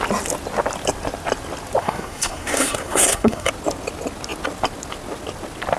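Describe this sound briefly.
Close-up eating sounds of a person chewing smoked pork fat and rice: wet chewing and lip smacks.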